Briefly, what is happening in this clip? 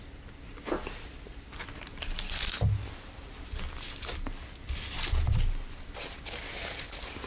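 Paper food wrapper and napkin crinkling and rustling in short, irregular crackles close to the microphone while a biscuit is put down and handled, with a couple of soft thumps.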